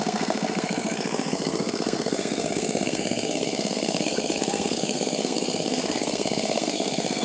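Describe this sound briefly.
A small engine running steadily with a rapid, even chugging.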